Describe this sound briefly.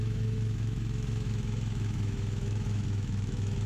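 Riding lawn mower engine running steadily under load while cutting thick, tall grass.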